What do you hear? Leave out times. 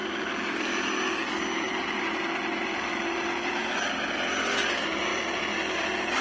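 Simulated engine sound from the Axial Wraith rock crawler's onboard sound unit, a steady engine note whose pitch rises and falls slightly as the truck crawls under throttle.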